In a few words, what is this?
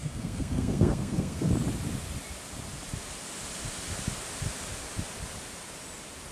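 wind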